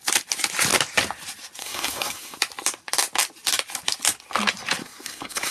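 Paper wrapping crinkling and rustling as it is unfolded and handled by hand, in a run of sharp, irregular crackles that are loudest about half a second in and again from about two and a half to four seconds in.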